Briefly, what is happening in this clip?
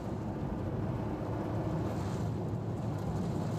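Automatic brush car wash heard from inside the car: water and rotating brushes working over the body make a steady, loud rushing noise.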